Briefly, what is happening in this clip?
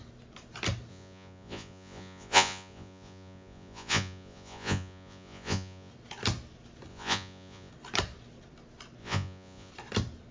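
Football trading cards being flicked one at a time from a hand-held stack, each card giving a sharp click or snap.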